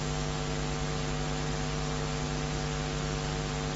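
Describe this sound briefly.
Steady electrical mains hum with a buzzy edge and a faint hiss, unchanging throughout.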